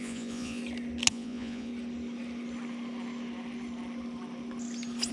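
Bow-mount electric trolling motor running with a steady low hum. Two short sharp clicks come about a second and about four and a half seconds in, as the baitcasting reel is handled.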